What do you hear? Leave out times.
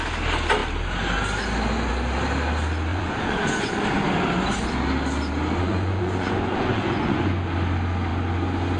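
Condor Curbtender automated side-loader garbage truck at work. Its diesel engine runs with its pitch rising and falling as it revs.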